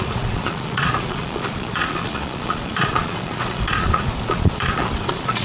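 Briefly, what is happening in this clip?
Eley wall-mounted manual garden hose reel being cranked by hand to wind the hose in, with the brake released.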